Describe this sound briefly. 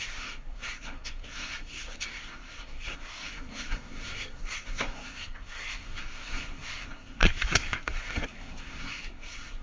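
Rubbing and scraping of a person crawling through a narrow earthen tunnel: clothing and the handheld camera brushing the dirt walls and floor in irregular strokes.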